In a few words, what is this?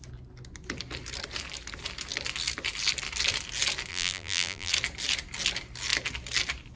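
hand tool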